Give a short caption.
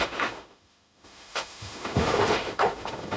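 A large cardboard model-kit box being handled on a workbench: cardboard rustling and scraping.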